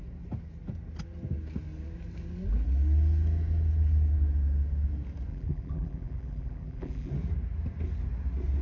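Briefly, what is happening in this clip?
A car driving on city streets: a steady, heavy low rumble of engine and road noise that swells and eases.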